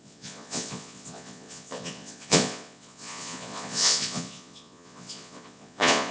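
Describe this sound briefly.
Packing tape on a cardboard box being slit open with a small blade: irregular scratching and tearing of tape and cardboard.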